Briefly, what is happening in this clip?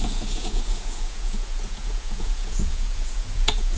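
Handling noise from a Petzl Tactikka Plus headlamp being worked in the hands: a few sharp plastic clicks.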